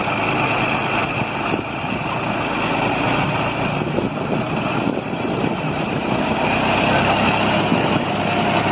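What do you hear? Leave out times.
John Deere 5310 tractor's three-cylinder diesel engine running steadily under load, pulling a two-bottom reversible mould-board plough through hard soil.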